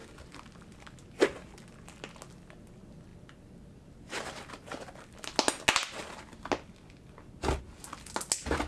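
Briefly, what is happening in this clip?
Thick, dense DIY clay slime squeezed and kneaded by hand, its trapped air bubbles popping in irregular runs of sharp clicks and crackles.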